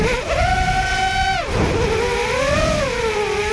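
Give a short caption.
Quadcopter motors and propellers whining, the pitch constantly rising and falling as the throttle changes, heard from the drone's onboard camera.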